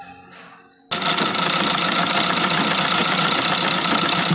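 Zenith treadle sewing machine stitching, starting about a second in: a fast, even clatter that holds steady.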